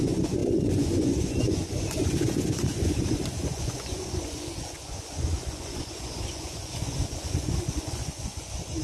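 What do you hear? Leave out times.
A man chewing and biting into a grilled chicken leg close to the microphone.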